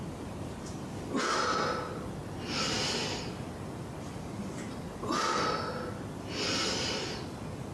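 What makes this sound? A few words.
breathing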